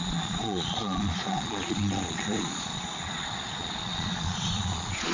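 Near-quiet bush ambience with a faint, steady high-pitched insect drone.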